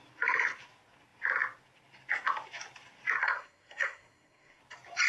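Capybara calling: a series of short, rough calls repeated about once a second.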